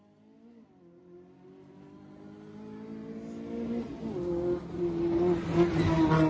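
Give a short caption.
Maruti Gypsy rally car approaching at speed on a gravel stage, its engine note rising and growing steadily louder.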